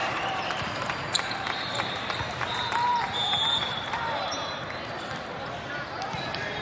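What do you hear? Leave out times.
Busy indoor volleyball hall: many voices of players and spectators overlapping, with volleyballs being hit and bouncing on the courts and short high-pitched squeaks cutting through, all echoing in the large hall.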